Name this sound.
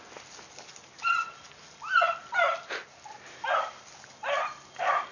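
dog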